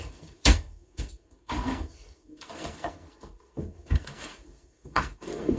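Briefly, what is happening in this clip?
Rummaging: irregular knocks, scrapes and clatter of things being handled and moved about.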